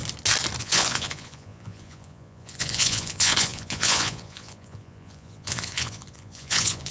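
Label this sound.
card pack wrapper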